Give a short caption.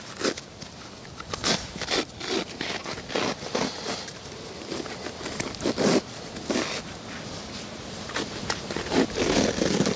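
Self-adhesive cohesive bandage (Allflex wrap) crackling in quick, irregular bursts of small crackles as it is pulled off the roll under tension and wound around a horse's padded hoof for a pressure bandage.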